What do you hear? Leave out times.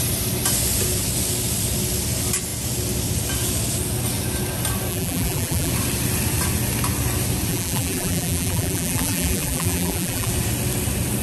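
Steak, lobster tails, shrimp, fried rice and vegetables sizzling steadily on a steel teppanyaki griddle, over a steady low hum. A metal spatula and fork scrape and clink on the steel now and then.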